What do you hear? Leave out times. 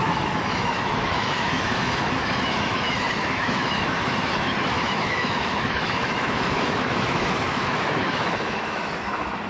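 Amtrak Acela Express electric high-speed trainset passing at speed.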